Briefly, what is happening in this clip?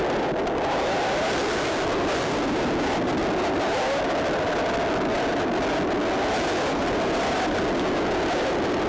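Loud, steady rushing noise picked up by a camera riding on a 6S electric RC buggy as it drives on a wet road: wind on the microphone mixed with the car's driving noise, with no clear motor tone.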